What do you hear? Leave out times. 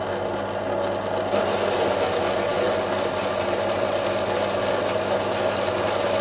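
Horizontal metal-cutting bandsaw switched on and cutting through a hexagonal steel joining nut.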